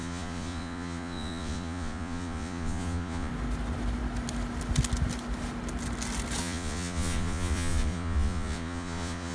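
Rustling and crinkling of a lab coat being stuffed into a zippered shoulder bag, with a sharp click about four and a half seconds in and the handling growing busier near the end. A steady low hum runs underneath.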